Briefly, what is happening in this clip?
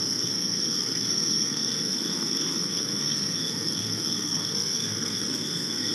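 Night chorus of crickets and other insects.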